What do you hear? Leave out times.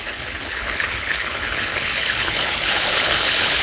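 Oil sizzling and crackling in a frying pan where frozen green peas and a chicken wing are frying.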